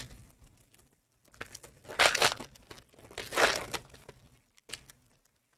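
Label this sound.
card pack wrapper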